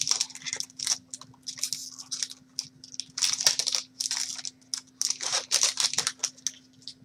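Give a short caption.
Plastic wrapper of a trading card pack being torn open and crinkled.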